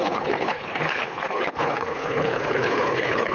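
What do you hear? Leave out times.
Skateboard wheels rolling on rough pavement, with sharp clacks of the board hitting the ground scattered through.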